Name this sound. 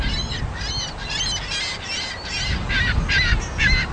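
birds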